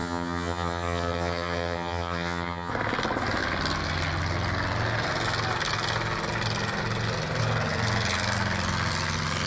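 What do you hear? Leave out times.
Light two-seat helicopter flying low overhead, its engine and rotor droning steadily.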